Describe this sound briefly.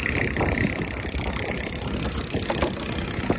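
A boat engine running steadily close by, with a few sharp knocks over it.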